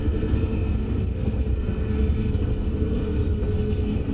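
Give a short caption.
Vehicle engine running steadily at highway speed over a constant rush of road and wind noise.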